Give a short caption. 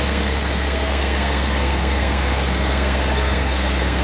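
Large band sawmill running and cutting through a big teak log, a steady low hum of the machine under an even hiss of the blade in the wood, unbroken throughout.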